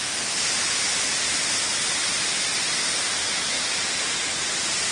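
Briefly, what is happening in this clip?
Sekinoo Falls, a wide waterfall pouring in several streams into a plunge pool, with rapids over boulders below it: a steady, unbroken rush and hiss of falling water.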